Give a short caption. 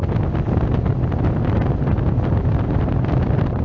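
Wind rushing over a helmet-mounted camera microphone on a moving SYM Maxsym TL 508 maxi-scooter, with the scooter's engine running underneath at a steady cruise. It is a dense, even rumble with no changes.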